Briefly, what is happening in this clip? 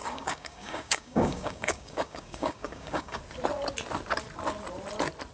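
Close-up chewing of boiled pig intestine, with irregular wet mouth clicks and smacks through a clip-on microphone.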